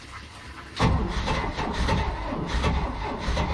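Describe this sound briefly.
Carbureted gasoline boat engines being started for the first time.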